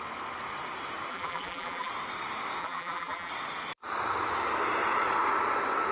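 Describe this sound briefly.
Jet engine noise of an All Nippon Airways Boeing 777-300ER climbing out at takeoff power, its GE90 engines giving a steady, loud noise.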